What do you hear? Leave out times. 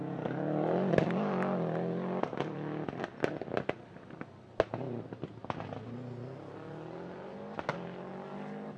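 Subaru Impreza 555 Group A rally car's 2.0-litre turbocharged boxer engine revving hard up and down through gear changes, with many sharp anti-lag backfires popping and banging.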